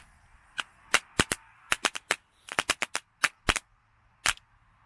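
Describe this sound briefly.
A 'magic whip' ground firework going off: a long, irregular string of sharp pops and cracks, some in quick clusters, over a hissing burn.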